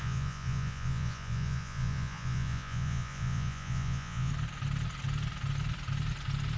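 Backhoe loader's diesel engine running at idle, a steady low throb that pulses evenly several times a second.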